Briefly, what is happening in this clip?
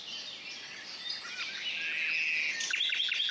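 Small songbirds singing and chirping.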